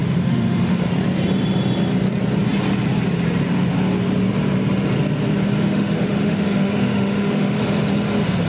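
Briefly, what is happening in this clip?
Steady engine drone and road noise heard from inside a moving vehicle in city traffic.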